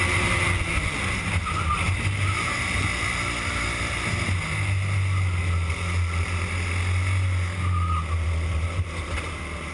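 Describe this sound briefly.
Racing kart engine recorded onboard, running hard and easing off through the corners, its pitch rising and falling with the throttle.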